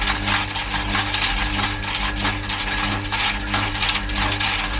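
Washing machine drum turning, with a steady low motor hum under a continuous clatter of clicks and clinks from things rattling against the steel drum.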